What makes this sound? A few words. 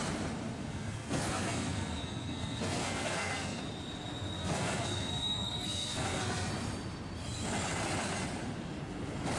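freight train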